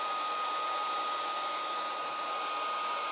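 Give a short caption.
Handheld hair dryer running steadily, a constant rush of air with a steady thin whine, blown over a leather seam to dry the contact cement.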